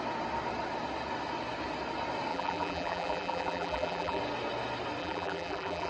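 MTH O-gauge operating car wash accessory running: a steady mechanical hum with a constant hiss, with no pauses or changes.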